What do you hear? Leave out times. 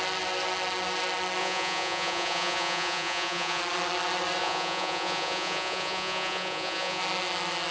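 Tarot X8 octacopter's eight motors spinning DJI 1552 propellers while it hovers: a steady, many-toned propeller hum whose pitch wavers slowly up and down.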